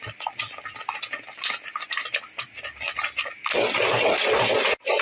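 Wooden spoon stirring and scraping thick frying masala in an earthenware clay pot. Scattered light clicks at first, then a denser scraping about three and a half seconds in, broken briefly about a second later.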